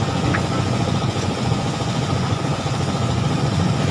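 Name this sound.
engine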